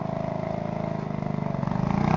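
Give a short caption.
Honda Monkey's single-cylinder four-stroke engine revving through its exhaust.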